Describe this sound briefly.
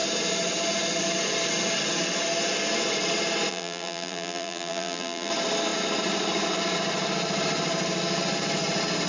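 Bowl gouge cutting inside a piece of dry ash spinning on a Record Power Coronet Herald wood lathe at 800 rpm: a steady cutting noise over the lathe motor's whine.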